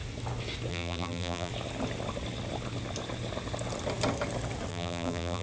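Battered vegetable pakoras deep-frying in hot ghee: a steady sizzle and bubbling with many small scattered crackles.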